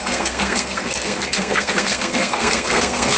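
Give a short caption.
A long wooden stick stirring milk in a large metal cauldron for cheese-making: quick, irregular sloshing and swishing with rapid clatter.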